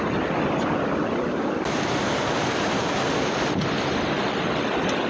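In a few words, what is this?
whitewater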